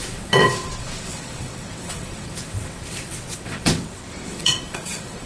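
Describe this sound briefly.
Scattered clinks and knocks of kitchenware against glass mixing bowls, a wooden spoon and a metal sieve.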